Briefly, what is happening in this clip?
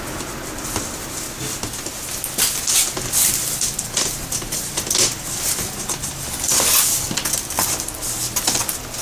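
Scattered light clicks, taps and scrapes of a steel plate being handled and fitted onto the bottom edge of a glass door with gloved hands.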